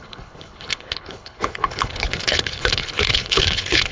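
Ramrod knocking and scraping down the barrel of a muzzleloading flintlock rifle as a lead ball is rammed down onto the powder charge: a quick run of irregular clicks and knocks with a slight metallic ring, sparse at first and busier from about one and a half seconds in.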